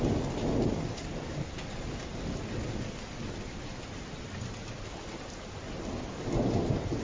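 Steady rain with scattered drop ticks and two low rolls of thunder, one about half a second in and one near the end.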